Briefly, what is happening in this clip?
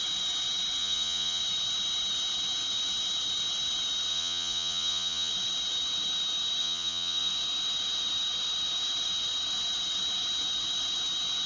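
Air-acetylene brazing torch flame burning steadily at a copper joint.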